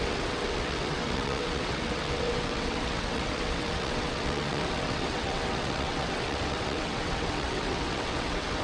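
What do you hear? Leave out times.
Steady rushing roar of a mountain waterfall and its cascades.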